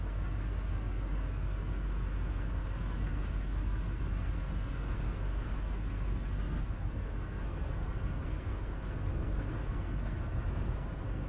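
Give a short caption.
Vehicle driving on a paved road, heard from a camera mounted on its hood: a steady low rumble of road and wind noise.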